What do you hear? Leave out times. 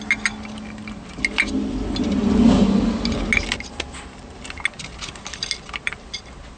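Scattered clicks and knocks of hands fitting clear plastic tubing and metal fittings onto a small airbrush compressor and its homemade tank.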